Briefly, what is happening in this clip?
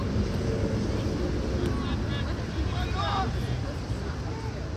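Players and spectators calling out across an outdoor soccer field, in scattered bursts, over steady wind rumble on the microphone.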